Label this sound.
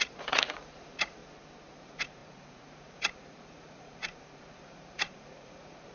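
clock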